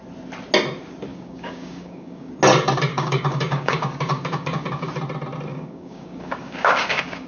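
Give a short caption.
Metal items clinking and rattling as they are handled: scattered clicks.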